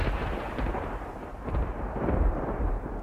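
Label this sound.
rumble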